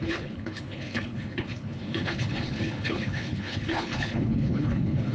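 Spoon stirring a tomato and pepper paste sauce in a bowl, giving irregular light clicks and scrapes against the dish. A low rumble comes in near the end.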